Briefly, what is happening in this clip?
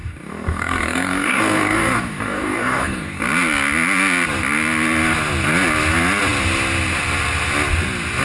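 Suzuki dirt bike engine being ridden hard on a motocross track, its pitch repeatedly climbing under throttle and dropping as the rider shifts and backs off.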